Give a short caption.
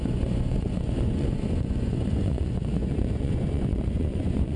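Suzuki GSR 750 inline-four engine running at road speed under a dense wind rumble on the camera microphone.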